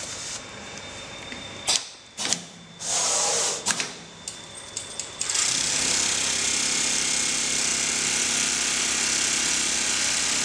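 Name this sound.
sewing machine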